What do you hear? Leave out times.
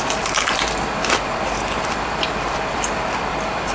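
A bite into a nori-wrapped rice hand roll.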